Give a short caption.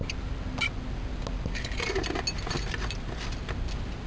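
Low rumble of a moving car heard from inside the cabin, with scattered small clicks and taps.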